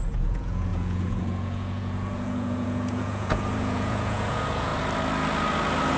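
Opel Rekord C 1900's 1.9-litre four-cylinder engine, on a Solex carburettor, catching at the very start and settling into a steady fast idle, fast because the engine is cold. A single sharp click about three seconds in.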